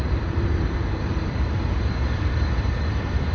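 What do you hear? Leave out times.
Airbus A300 freighter's jet engines running at low taxi power, heard from a distance as a steady low rumble.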